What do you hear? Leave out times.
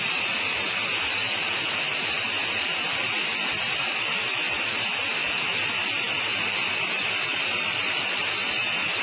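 Sonerai I light airplane in flight, heard from inside its small cockpit: a steady, hissy drone of engine and rushing air that does not change.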